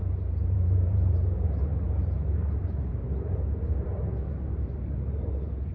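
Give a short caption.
Outdoor background rumble, steady and low.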